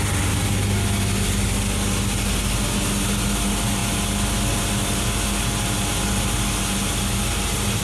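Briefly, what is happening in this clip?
Metal dryer for wet-separated copper granules running: its electric motors give a steady low hum under a constant airy hiss, with no change in pace.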